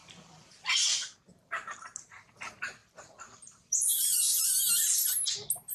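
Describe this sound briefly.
Baby long-tailed macaque screaming in repeated high-pitched squeals.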